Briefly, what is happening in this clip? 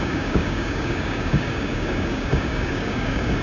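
Blizzard wind blowing hard and steadily.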